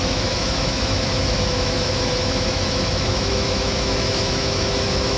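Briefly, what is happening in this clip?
Steady drone of running machinery and air handling on a factory floor, with a few faint steady hum tones.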